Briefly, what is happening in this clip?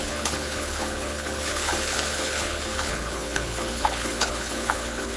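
Potatoes, bell peppers, green peas and onion sizzling in hot oil in a metal wok as a wooden spatula stirs them, with occasional sharp clicks of the spatula against the pan.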